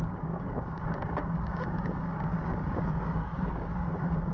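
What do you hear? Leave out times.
Steady wind rush buffeting the microphone of a bike-mounted camera while riding a bicycle along a road, a continuous low rumbling noise.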